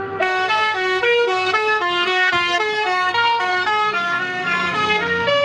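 Tour bus's telolet horn, a multi-tone electric horn, playing a fast tune of short notes that step up and down in pitch, with a longer held note near the end.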